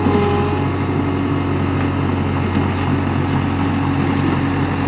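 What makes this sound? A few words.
tracked dumper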